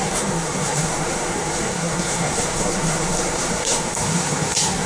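A kitchen knife forced down through a pumpkin's hard, corky stem and tough rind: faint crunching with a few sharp cracks, the two clearest near the end, over a steady low hum.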